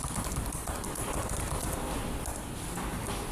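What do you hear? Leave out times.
Computer keyboard being typed on.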